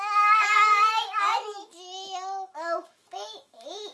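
A young child singing: one long, held line for about two seconds, then a run of shorter sung syllables.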